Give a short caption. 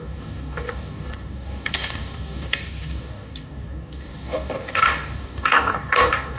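Clicks, taps and rattles of a screwdriver, plastic parts and wire connectors being handled as an e-bike's controller and wiring are pulled from its battery compartment. Scattered light clicks come first.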